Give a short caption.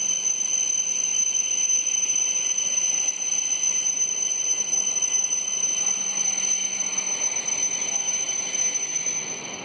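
E5-series Shinkansen train moving slowly past a platform in an underground station.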